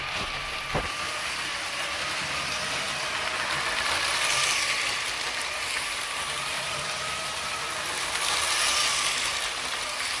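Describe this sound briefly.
Motorized LEGO 21344 Orient Express train running on plastic LEGO track, driven by 9-volt motors.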